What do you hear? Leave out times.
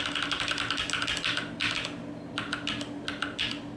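Mechanical keyboard keystrokes on a HyperX Alloy FPS with Cherry MX switches.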